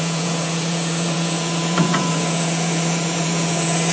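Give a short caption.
SINMIC SC-1530-4A four-axis CNC router running, its spindle giving a steady whine and hum as the bit carves a bust out of polystyrene foam. The sound grows slightly louder over time.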